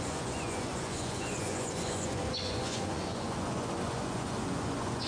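A small bird's short high chirps, three in all, about two and a half seconds apart, over a steady faint background hiss.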